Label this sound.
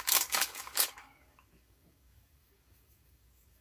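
plastic packaging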